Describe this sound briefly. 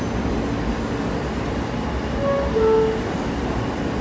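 Steady low rumble of an R160A subway car standing in the station with its doors open.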